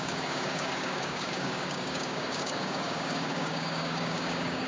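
Heavy rain falling on a car's roof and windscreen, heard from inside the cabin, with scattered sharp ticks of drops and the car's engine humming steadily underneath.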